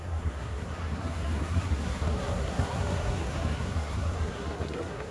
Sound effects > Vehicles
Bus sound in Tampere Hervanta Finland
bus, transportation, vehicle